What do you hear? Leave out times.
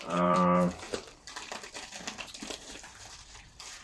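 Plastic parcel wrapping crinkling and rustling as it is cut and pulled open with a knife.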